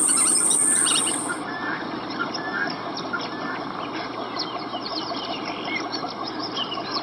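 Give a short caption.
Birds chirping and calling in an outdoor rural soundscape, over a steady high-pitched whine.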